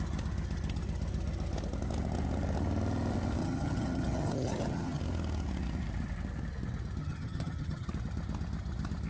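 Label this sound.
motorcycle engine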